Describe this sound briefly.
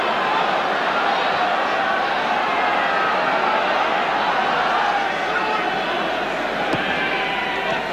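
Large stadium crowd keeping up a steady din of voices and chanting.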